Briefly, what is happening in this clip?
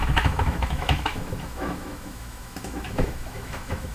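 Typing on a computer keyboard.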